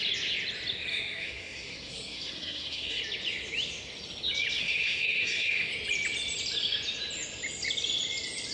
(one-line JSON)
{"title": "Beselich Niedertiefenbach, Ton - pond in forest, morning birds chorus", "date": "2010-06-03 06:00:00", "description": "pond in forest, early morning, bird chorus, distant churchbells from two villages, a plane.", "latitude": "50.45", "longitude": "8.15", "altitude": "251", "timezone": "Europe/Berlin"}